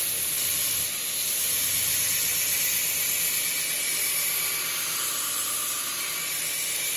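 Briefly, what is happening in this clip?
Belt grinder running fast, its frequency drive set to 27 Hz, with a steel knife blade in a bevel jig held against a worn, diamond-dressed abrasive belt.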